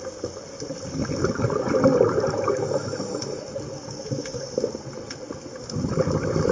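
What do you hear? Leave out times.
Scuba diver's exhaled breath bubbling out of the regulator, heard underwater.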